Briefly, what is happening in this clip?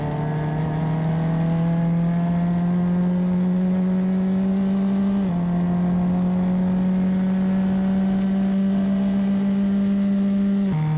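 Formula 2000 open-wheel race car's engine at racing speed, heard from on board: revs climb steadily under full throttle.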